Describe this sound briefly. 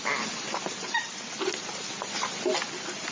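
A flock of white Chinese geese feeding from a bowl of wet mash: bills clicking and slurping in the feed.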